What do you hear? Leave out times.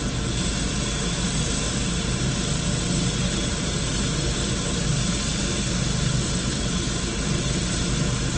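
Air-ambulance helicopter on the pad with its turbine running and rotor turning before take-off.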